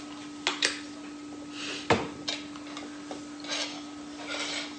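Light clicks and knocks of a sauce bottle and tableware on a dinner table, the sharpest a single click about two seconds in, with soft rustling as taco food is handled. A steady low hum runs underneath.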